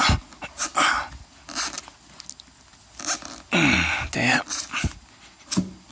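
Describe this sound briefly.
A heavy sealed lead-acid battery being wrenched out of a speaker's wooden battery compartment against double-sided tape: irregular scrapes, knocks and ripping.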